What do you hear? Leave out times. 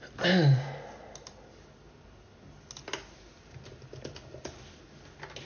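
Handling noise as a printed paper sheet is slid and pressed flat on a desk mat by hand: scattered light clicks and taps.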